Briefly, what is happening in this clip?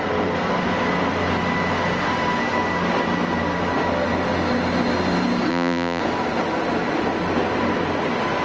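Resort Shirakami Kumagera-set train pulling out of the platform and moving past at low speed: a steady running noise with a low hum and a thin, steady whine.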